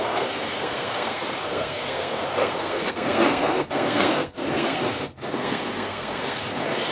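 Gravity-feed airbrush spraying acrylic paint thinned heavily with water: a steady hiss of air and paint, broken by about five brief gaps where the trigger is let off.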